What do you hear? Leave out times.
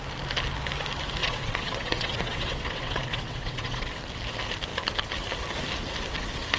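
Bicycle tyres rolling over a gravel trail: a steady crunching crackle dotted with many small pops and clicks from the stones, over a low rumble.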